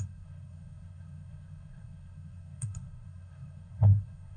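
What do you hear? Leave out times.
Computer mouse button clicks: two quick press-and-release double clicks.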